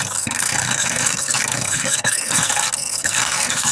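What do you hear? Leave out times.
Warm milk and water being mixed with a spoon into dry yeast in a bowl: a steady scraping, sloshing noise with small clicks.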